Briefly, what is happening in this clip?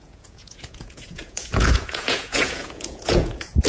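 Hands squeezing, pressing and stretching a large lump of glossy slime, giving irregular sticky crackles and pops.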